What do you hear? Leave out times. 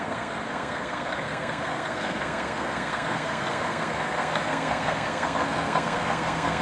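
Heavy diesel truck engines running as big trucks drive slowly past, the sound growing steadily louder as they come close.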